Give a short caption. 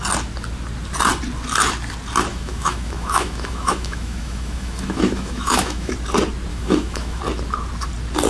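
Close-up chewing of crunchy yellow snack sticks.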